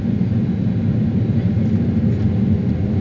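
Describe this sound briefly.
Jet airliner engines heard from inside the passenger cabin, spooling up for take-off.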